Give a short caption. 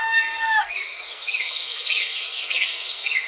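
Morning ambience: many small birds chirping over a steady hiss.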